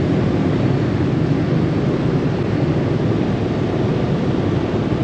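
Steady street traffic and road noise while travelling along a city street, with wind rushing over the microphone.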